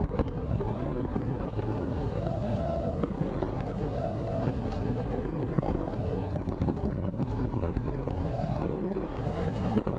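Steady rush of wind over the microphone of a camera riding on a gliding RC sailplane, with no motor heard.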